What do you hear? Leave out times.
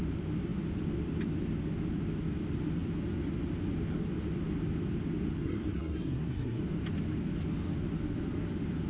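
Boeing 737-800's CFM56-7B jet engines idling, a steady low rumble heard inside the cabin.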